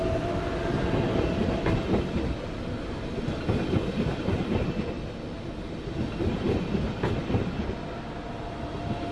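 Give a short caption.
SBB ICN (RABDe 500) electric tilting train rolling past at moderate speed, wheels clattering over the rails and points.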